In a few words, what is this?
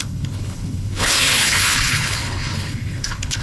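fishing reel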